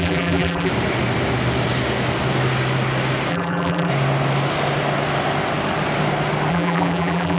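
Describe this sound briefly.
Boeing 787-9 Dreamliner's jet engines at takeoff power during the takeoff roll and lift-off: a steady rushing jet noise.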